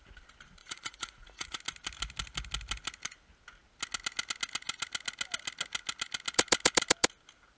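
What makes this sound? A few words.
paintball marker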